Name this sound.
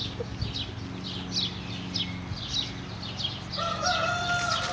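rooster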